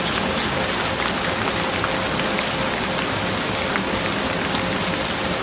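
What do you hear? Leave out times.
Steady rain, an even hiss with faint scattered drop ticks, with a constant held tone underneath it, the added frequency tone of a binaural track.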